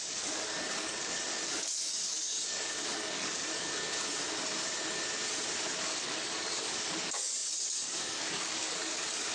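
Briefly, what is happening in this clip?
Semi-automatic aerosol can filling line running: steady machine clatter and hum, with short hisses of air several times.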